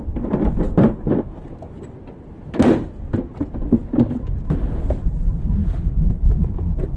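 Knocks and clatter of a large plastic feed bin and buckets being handled, with some rustling of chicken feed. There is one sharp, loud knock about two and a half seconds in, and a low rumble underneath.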